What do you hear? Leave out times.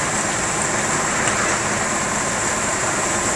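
An engine running steadily throughout.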